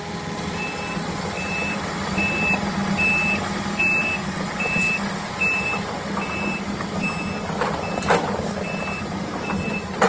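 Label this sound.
excavator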